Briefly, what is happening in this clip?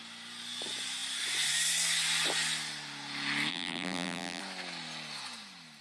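A 1992 Eagle Talon TSi AWD's turbocharged 2.0 L four-cylinder engine revs up and down over and over as the car spins donuts in snow.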